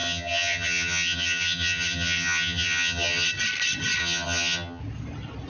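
Hand scraping or rubbing on a steel rear brake drum from a Mahindra Xylo, in quick, even back-and-forth strokes about four a second, stopping about four and a half seconds in.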